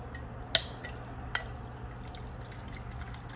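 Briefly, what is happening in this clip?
Coffee poured from a glass carafe over ice in a tall glass, a faint liquid trickle under a steady low hum. The ice cubes give a few sharp cracks and clinks against the glass.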